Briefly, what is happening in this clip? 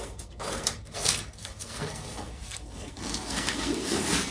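Old rubber door weatherstripping on a 1965 AMC Rambler body being pulled off the door opening and handled, giving irregular rubbing and scraping noises with small clicks and knocks.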